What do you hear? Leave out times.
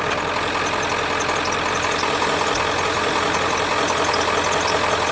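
1995 Ford F-350 tow truck's 7.3-litre Power Stroke V8 turbo diesel running.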